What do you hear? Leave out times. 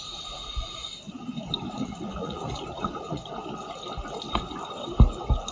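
Scuba regulator breathing underwater, played at double speed.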